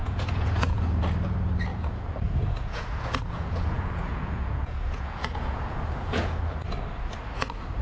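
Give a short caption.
Stunt scooter wheels rolling and carving on the concrete of a skatepark bowl: a steady low rumble broken by frequent sharp clicks and knocks as the wheels and deck cross seams and the steel coping.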